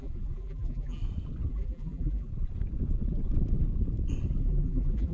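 Wind buffeting the microphone, a fluctuating low rumble that grows louder from about three and a half seconds in, with a few faint light clicks.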